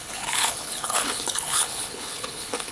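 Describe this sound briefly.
Chewing a mouthful of crispy homemade fried chicken leg: scattered crackling crunches of the coating.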